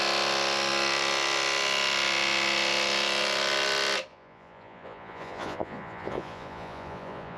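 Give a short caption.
Impact wrench turning the screw of a ball joint press, pressing an upper ball joint into a control arm.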